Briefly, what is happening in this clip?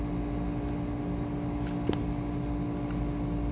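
Steady machine hum with a strong low tone, as of a running motor, with a few sharp clicks as a sulcata tortoise bites into zucchini sticks.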